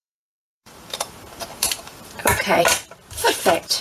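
Silence for about a second, then several sharp clicks and brief rustles of scissors and card being handled on a cutting mat.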